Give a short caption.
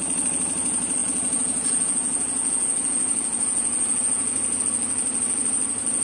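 Honda XR250's single-cylinder four-stroke engine idling steadily, with a steady high-pitched whine above it.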